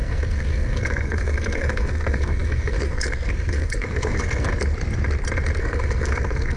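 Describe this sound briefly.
Mountain bike being ridden, heard close up: a loud steady low rumble of wind on the microphone, with frequent small clicks and rattles.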